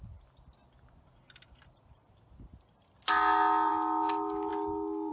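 A bell made from a cut-off steel oxygen tank is struck once about halfway through and rings on at several steady pitches, its higher overtones dying away within a second or so while the low hum keeps sounding. Before the strike there are only faint light ticks.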